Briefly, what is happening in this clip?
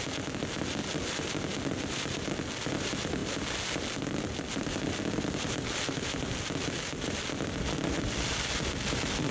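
Fireworks going off in a dense, continuous barrage of rapid bangs and crackling.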